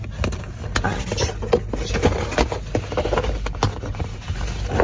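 Paper instruction leaflets rustling and cardboard packaging being handled, with irregular light clicks and taps. The sharpest tap comes about one and a half seconds in, and there is a louder rustle near the end.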